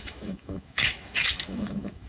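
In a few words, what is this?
toy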